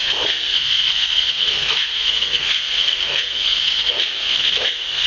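Polyurethane spray foam gun spraying foam insulation onto a steel hull: a steady hiss with a constant high whistle-like tone running through it, and a few brief surges.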